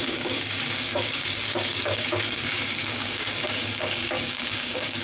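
Julienned carrot and green capsicum sizzling in hot oil in a nonstick frying pan, stirred with a wooden spatula that scrapes and taps against the pan at irregular moments.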